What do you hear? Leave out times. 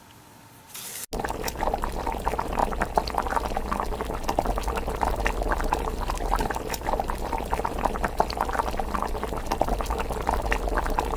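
Water boiling hard in a tiny clear miniature pot, a dense, close-up bubbling.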